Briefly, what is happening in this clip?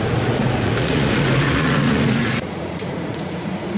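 Wrapping paper rustling with small clicks of handling as jute twine is tied into a bow around a paper-wrapped bouquet, over a steady room hum.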